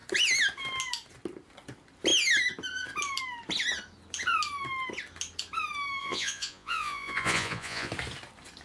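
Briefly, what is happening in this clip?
Rubber squeaky smiley-face toy squeaking repeatedly as a dog presses it down with its front paws. The squeaks each slide down in pitch and come in runs of several at a time with short pauses between.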